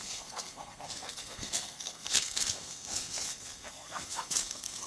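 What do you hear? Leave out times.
Two dogs, a jagd terrier puppy and a larger long-haired dog, play-wrestling on gravel: panting and scuffling in irregular bursts.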